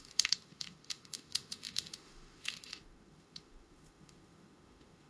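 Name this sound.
differential parts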